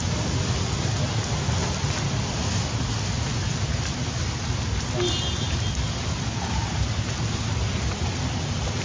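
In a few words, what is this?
rain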